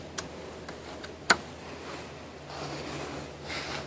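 A few sharp clicks, the loudest about one and a half seconds in: the tent shell's clips snapping onto the cot's metal frame. Soft rustling follows near the end.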